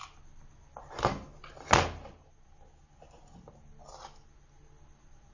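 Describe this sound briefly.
Clicks and knocks of a printed circuit board being handled and turned over on a wooden desk while a capacitor is desoldered.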